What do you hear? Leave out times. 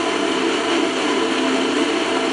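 Steady hiss of room background noise with a few faint, sustained low tones underneath.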